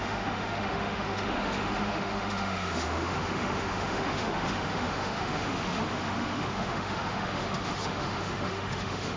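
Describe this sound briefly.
Heavy diesel engine of earthmoving machinery running under working load, its pitch dropping and recovering several times as the load changes, with rattling and clanking over it.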